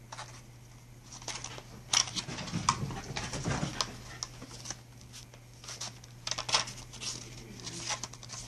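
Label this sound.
plastic wrapper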